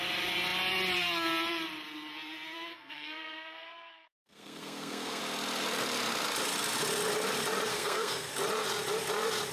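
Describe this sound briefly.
Yamaha RD500's four-cylinder two-stroke engine revving hard as the bike is ridden at speed, its pitch climbing and dropping through gear changes over several short passes.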